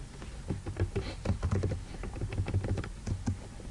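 Typing on a computer keyboard: a run of quick, irregular keystrokes.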